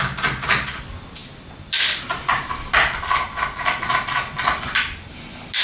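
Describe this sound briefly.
Small screwdriver working screws out of the plastic rear housing of a Bang & Olufsen Beolink 7000 remote control: an irregular run of light clicks and scrapes.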